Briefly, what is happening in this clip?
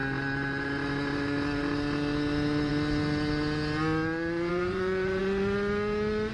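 Yamaha RX-King two-stroke single, bored to 135 cc and fitted with a BSX aftermarket exhaust, accelerating hard.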